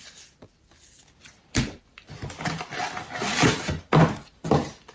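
Paper stickers handled and stacked on a wooden table. There is a sharp tap, then a couple of seconds of sliding, rustling paper, then two solid knocks on the table near the end.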